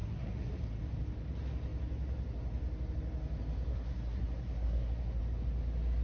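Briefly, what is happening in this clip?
Diesel engine of a FAW JH6 tractor truck running steadily while driving, heard from inside the cab, with road noise.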